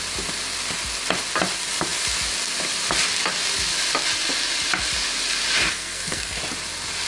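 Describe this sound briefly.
Minced beef and onions sizzling as they brown in a stainless steel frying pan, stirred and scraped with a wooden spoon. Two quick runs of sharp knocks.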